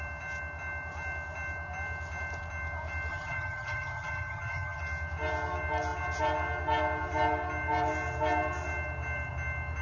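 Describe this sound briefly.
Level-crossing warning bell sounding steadily as a train approaches, over a low rumble from the locomotive.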